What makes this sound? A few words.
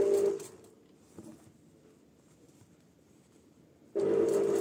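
sewing machine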